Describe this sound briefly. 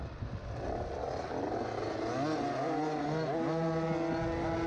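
50cc two-stroke youth motocross bikes racing, their engines revving and changing pitch as they climb and drop through the gears.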